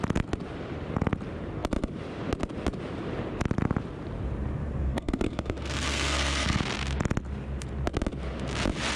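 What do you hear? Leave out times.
Consumer fireworks: aerial shells going off in quick, irregular bangs and crackles.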